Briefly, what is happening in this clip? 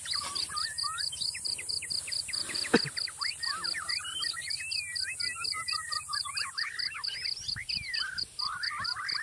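Birds chirping and calling over a steady, rapidly pulsing high insect trill.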